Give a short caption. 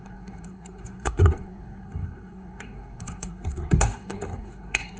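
Snap-off utility knife blade shaving and scraping a bar of dry tar soap: irregular crisp clicks and short scratches with brief pauses between strokes.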